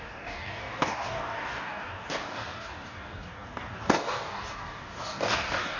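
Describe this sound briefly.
Tennis rally.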